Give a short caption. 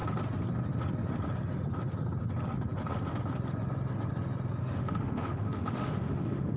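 Small motorcycle engine running steadily while riding along, with occasional knocks and rattles.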